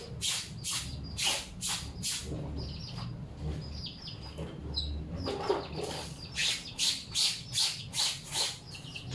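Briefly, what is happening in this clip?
Clothes being scrubbed by hand in a washing basin.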